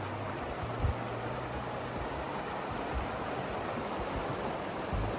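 Steady rushing of a fast-flowing, open creek.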